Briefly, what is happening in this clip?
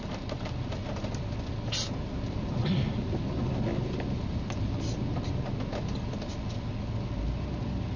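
Car driving, heard from inside the cabin: a steady low rumble of engine and road noise, with a few short sharp ticks.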